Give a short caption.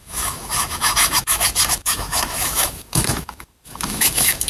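Hands crumpling a small piece of glued paper and rubbing it flat onto a brown packing-paper pocket.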